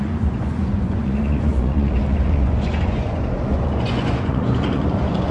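A motor vehicle's engine runs nearby as a steady low rumble. A few brief scratchy rustles sound over it.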